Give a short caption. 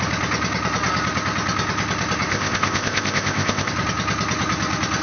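An engine running steadily at an unchanging speed, with a fast, even pulse.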